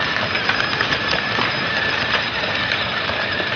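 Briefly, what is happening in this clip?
Battery-powered ride-on toy walking tractor driving along, its electric motor giving a steady high whine over a constant rattle of small clicks.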